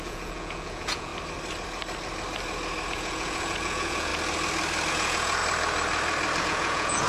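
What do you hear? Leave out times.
Tractor-trailer's diesel engine running steadily with a constant low drone.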